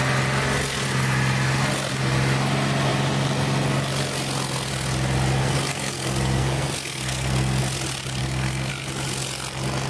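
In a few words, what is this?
stump grinder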